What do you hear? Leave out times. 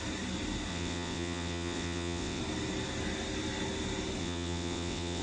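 Hurco 5-axis CNC machining centre running a program, a steady machine whine and hum with a thin high tone.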